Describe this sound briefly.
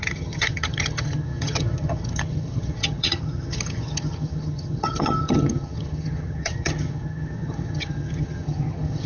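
Small handling sounds: a foil packet rustled and torn open, and a steel spoon clinking and scraping against clay bowls, in scattered taps over a low steady hum.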